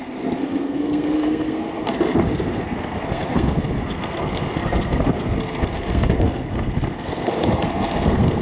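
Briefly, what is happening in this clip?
Homemade electric go-kart rolling along an asphalt path on hoverboard hub-motor wheels: steady tyre rumble and wind buffeting the microphone, with a faint steady high whine underneath.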